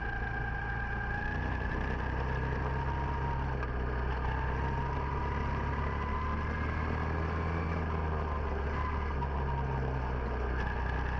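Small engine of a quarter midget race car running steadily at track speed, heard from on board, its pitch wavering a little through the laps.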